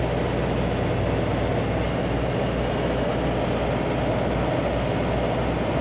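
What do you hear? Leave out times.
A steady low engine drone at idle.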